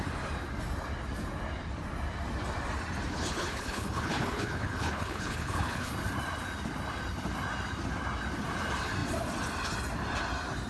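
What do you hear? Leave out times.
Container freight train's wagons, many double-stacked, rolling past close by, with a dense run of repeated wheel clicks on the rails.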